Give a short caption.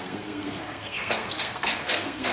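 Close-up eating sounds: chewing and lip smacking.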